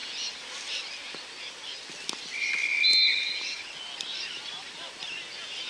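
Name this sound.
whistle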